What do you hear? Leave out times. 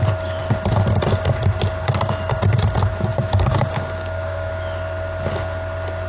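Typing on a computer keyboard: runs of rapid keystrokes broken by short pauses, over a steady background hum.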